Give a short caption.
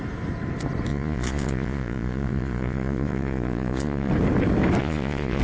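Motorcycle engine running as the bike gets under way, its note rising and falling.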